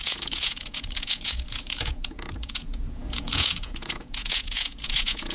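A 6x6x6 V-Cube puzzle's plastic layers clicking and clacking as they are turned quickly by hand, in irregular runs of sharp clicks with a short lull about halfway through.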